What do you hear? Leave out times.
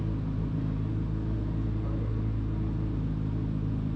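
Chevrolet Corvette C8 Z06's flat-plane-crank V8 idling steadily.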